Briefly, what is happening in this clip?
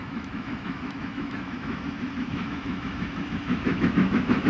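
NCB No. 49, a 1943 Robert Stephenson & Hawthorns saddle-tank steam locomotive, working hard with a train.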